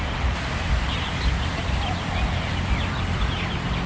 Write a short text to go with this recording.
Birds singing, Forest and Wind, Zoom H2n MS+XY